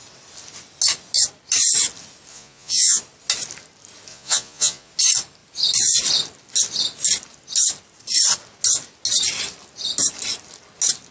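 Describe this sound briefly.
A spatula scraping and stirring through a wet minced chicken and mushroom mixture in a pan.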